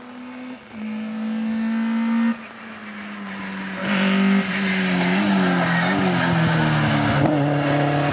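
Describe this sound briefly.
Rally car engine driven hard on a special stage: the pitch climbs as it accelerates and drops on lift-offs and gear changes, again and again. Several passes are cut together, so the sound changes abruptly a few times.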